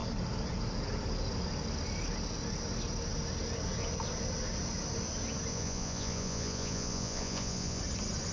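Steady, high-pitched insect chorus that rises slightly in pitch near the end, over a constant low background rumble, with a few faint clicks.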